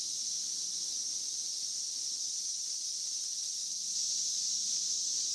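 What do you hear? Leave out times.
Massed chorus of 13-year periodical cicadas, a steady high-pitched drone, really loud, with no breaks.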